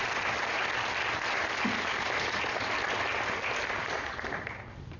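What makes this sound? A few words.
applause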